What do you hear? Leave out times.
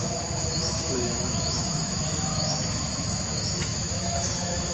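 Steady insect chorus: a constant high buzz with short upward chirps repeating through it, over a low steady rumble, with scattered faint clicks.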